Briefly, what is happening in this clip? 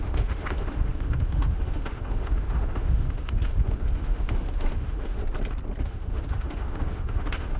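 Mountain bike riding over a rocky dirt track, heard on a GoPro action camera's microphone: wind buffeting the mic with a constant low rumble, and the tyres and frame rattling and clicking over loose stones.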